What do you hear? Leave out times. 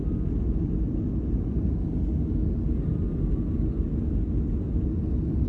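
Cabin noise of a Boeing 737-300 taxiing: a steady low drone from its CFM56 turbofan engines at idle, unchanging in level.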